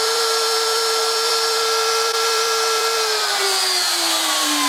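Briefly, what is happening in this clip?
Router motor on a homemade wooden pantograph running at a steady high whine with several overtones, routing a test engraving in wood.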